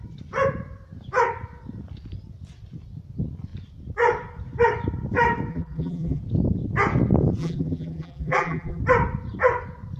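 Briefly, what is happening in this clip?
A dog barking repeatedly, about a dozen barks in groups of three or four, over a steady low rumble.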